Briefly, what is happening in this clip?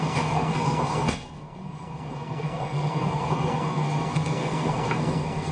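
Passenger train running, heard from inside the carriage: a steady rumble with a low hum.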